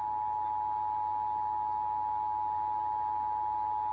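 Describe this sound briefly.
Emergency Alert System attention signal, the steady two-tone alarm (853 and 960 Hz together) that opens a Connecticut statewide EAS test, received on FM 101.3 and played through a Midland emergency weather radio's small speaker.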